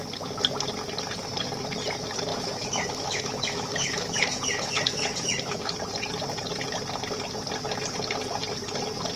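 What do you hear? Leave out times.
Water in a goldfish fry tank bubbling and trickling steadily, with many small ticks throughout.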